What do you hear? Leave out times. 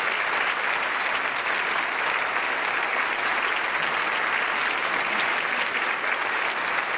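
Audience applauding steadily.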